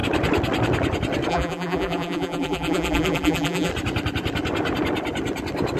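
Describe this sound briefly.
An engine on a fishing boat running steadily, a constant unbroken drone.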